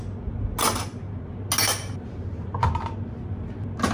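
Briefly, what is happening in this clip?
Metal kitchen utensils and cutlery clinking and clattering as they are handled and put away: knives slid into a knife block, a cutlery drawer rattling.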